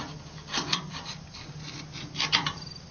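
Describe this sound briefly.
Rapid hammer taps on a screwdriver driving out the old lower gearbox seal on a Bush Hog 305 rotary cutter.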